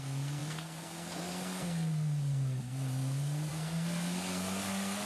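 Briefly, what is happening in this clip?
Suzuki Vitara 4x4 driving through deep mud, its engine revving hard and dropping back several times as the driver works the throttle. The tyres churn and spray mud, which gives a steady hiss under the engine.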